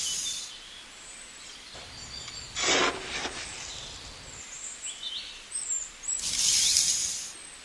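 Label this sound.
sand pouring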